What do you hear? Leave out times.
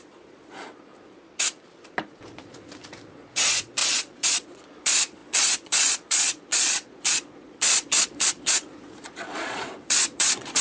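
Spray paint hissing on in many short bursts, one quickly after another.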